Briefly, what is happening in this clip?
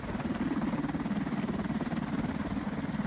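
Sikorsky S-64 Skycrane-type heavy-lift helicopter hovering low with a slung load.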